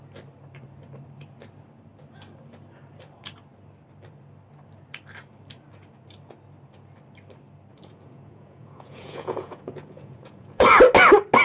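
Close-up eating: quiet chewing with small crunches and light clicks of a plastic fork and spoon, then a sharp breathy intake of breath about nine and a half seconds in. Just after, a person coughs hard several times in quick succession, much louder than anything before.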